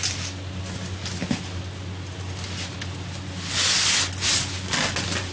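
Saree fabric rustling and sliding as it is handled, with a louder swell of rustling about three and a half seconds in and a few light clicks, over a faint steady hum.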